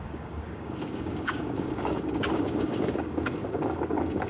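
Metal hotel luggage cart rolling across concrete pavement, its wheels and frame rattling and clattering, growing louder about a second in.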